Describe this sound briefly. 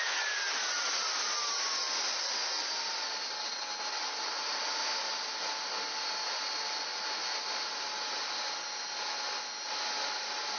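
JetCat P60 model jet turbine running with a steady high whine at idle.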